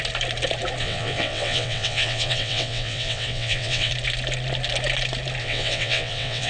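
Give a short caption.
Underwater sound picked up by a camera in its waterproof housing: a steady hiss crowded with small clicks and crackles.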